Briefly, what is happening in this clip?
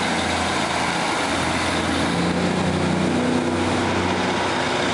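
Class 150 Sprinter diesel multiple unit's underfloor diesel engines running as the train pulls away and accelerates, a steady hum that fades as it moves off into the distance.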